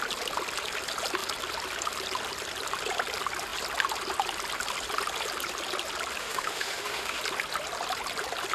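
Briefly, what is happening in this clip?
Small creek running in a shallow cascade over rocks: a steady rush of water with constant small splashes and gurgles.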